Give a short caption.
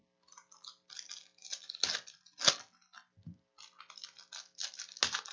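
Foil Panini Prizm basketball card pack wrappers crinkling and tearing as packs are ripped open, in repeated bursts of crackling with sharp snaps, separated by brief pauses while the cards are handled.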